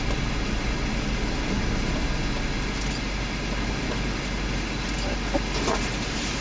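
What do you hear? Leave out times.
Steady rumble and hiss of a stopped vehicle with its engine running.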